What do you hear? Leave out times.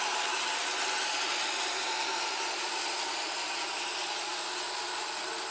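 Old-model iRobot Roomba robot vacuum running on carpet.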